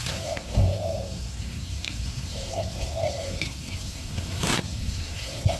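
A dove cooing three times, a low soft hooting phrase about a second long repeated every two and a half seconds or so. There is a sharp click about three-quarters of the way through.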